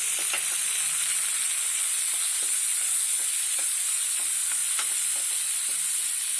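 Chopped tomatoes, onion and capsicum sizzling in hot oil in a non-stick pan, a steady hiss with the scrape and tap of a steel spoon stirring them. The sound drops out for an instant near the end.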